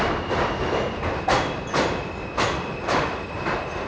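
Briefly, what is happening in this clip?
New York City subway F train pulling into an elevated station on a curve: steel wheels clicking over rail joints, the clicks spacing out as it slows.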